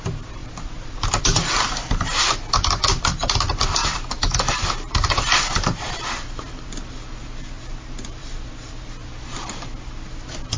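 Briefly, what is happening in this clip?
Computer keyboard being typed on in two spells of rapid keystrokes, with scattered single clicks between.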